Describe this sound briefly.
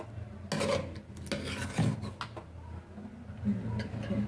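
Spatula clattering and scraping against a nonstick pan as chicken korma is spooned over a layer of rice.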